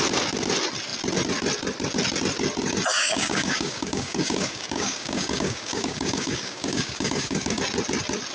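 Aerial fireworks going off in a rapid, continuous barrage of bangs and crackles, many reports a second with no pause.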